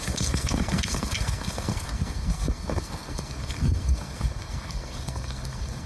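Hoofbeats of several Morgan horses and foals trotting across grass pasture: irregular dull thuds and clicks, busiest about half a second in.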